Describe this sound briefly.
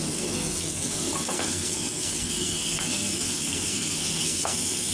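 Mushrooms, onion and fried dace with salted black beans sizzling steadily in hot oil in a wok, stirred with a spatula that scrapes and taps against the pan now and then.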